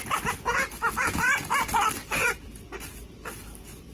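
A rooster squawking in alarm, a rapid run of about nine loud, harsh calls lasting some two and a half seconds, then stopping. The calls come as it is caught by the leg with a wire hook and grabbed.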